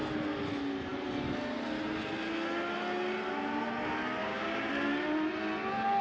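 Racing motorcycle engines at high revs, several bikes passing along the track at once. Their overlapping tones slide up and down in pitch and grow a little louder near the end.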